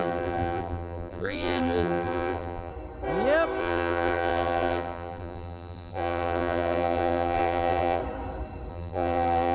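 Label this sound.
train horn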